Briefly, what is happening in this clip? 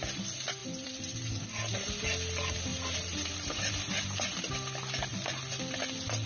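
Garlic, shallots and chilies sizzling in hot pork lard in a wok, stirred with a spatula that clicks and scrapes against the pan.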